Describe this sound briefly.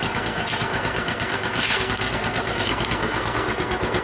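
Bajaj Pulsar 220F's single-cylinder engine idling through its stock exhaust with the muffler still fitted.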